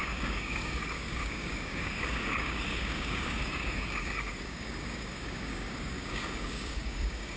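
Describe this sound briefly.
Wind rumbling on the microphone aboard a small boat drifting at sea.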